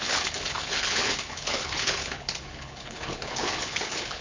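Clear plastic bag around a model-kit parts sprue crinkling as it is handled and lifted away, loudest in the first couple of seconds, then quieter.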